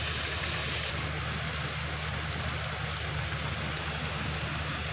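Diesel engine of a stationary passenger train idling with a steady low hum, over a constant hiss of outdoor noise.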